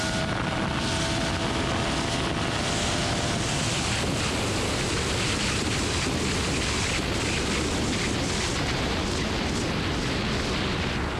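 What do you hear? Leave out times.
Heavy wind rushing over the microphone of a 2005 Suzuki GSX-R600 being ridden at speed. The inline-four's engine note runs faintly underneath.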